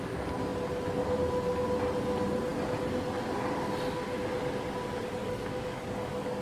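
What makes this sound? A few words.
subway train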